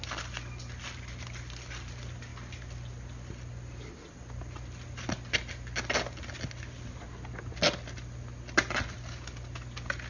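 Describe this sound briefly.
Kittens scampering and pouncing on a plastic-backed puppy pad.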